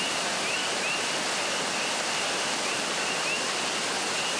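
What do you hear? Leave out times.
A rain-swollen river rushing steadily over rocks, loud and unbroken. Many short high chirps sound over it.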